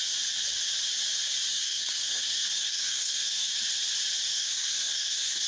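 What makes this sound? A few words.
insects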